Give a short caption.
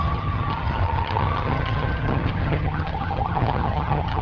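Wind rushing over the microphone of a mountain bike being ridden, with many small rattles and clicks from the bike. Short whistling tones come and go above it, some gliding up or down.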